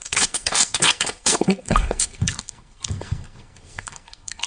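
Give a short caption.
Wet mouth sounds right at the microphone: licking and sucking on a lollipop, with sharp smacks and clicks of lips and tongue.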